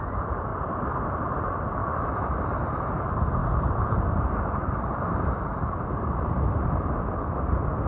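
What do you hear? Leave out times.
Car driving along a road: loud rushing wind and road noise.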